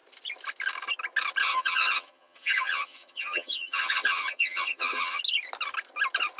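Scissors snipping through thick coloured paper, cutting it into strips: a fast, irregular run of crisp snips with a couple of short pauses.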